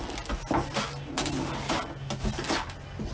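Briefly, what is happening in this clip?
A hand brush sweeping scraps across a craft table into a plastic dustpan: brushing rustles broken by several clicks and knocks.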